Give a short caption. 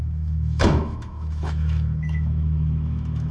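GE microwave oven being loaded and set.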